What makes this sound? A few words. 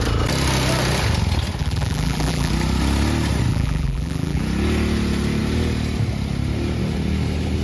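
ATV engine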